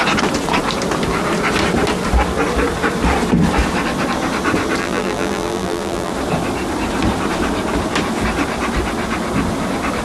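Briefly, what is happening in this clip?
German shepherd panting close by.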